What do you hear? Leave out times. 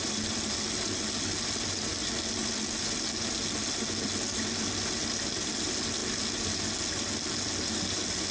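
Kitchen sink faucet running steadily, water pouring into the sink with an even hiss that doesn't change.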